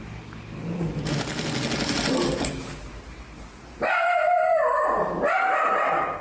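An industrial sewing machine stitches for about two seconds. Then a pack of dogs howls and barks in two long spells, the second starting near the end. The dogs are the loudest sound.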